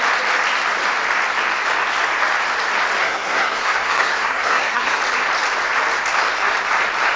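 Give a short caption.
An audience clapping steadily and at length.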